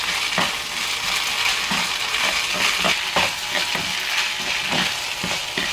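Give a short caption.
Gochujang fried rice and glass noodles sizzling in a nonstick frying pan.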